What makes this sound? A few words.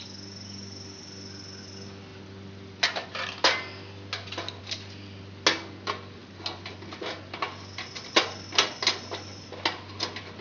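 metal parts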